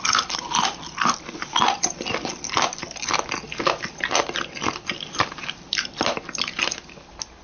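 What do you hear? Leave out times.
Close-miked chewing and crunching of very crispy rice-coated fried chicken, gnawed off a gristly, cartilage-filled piece on the bone.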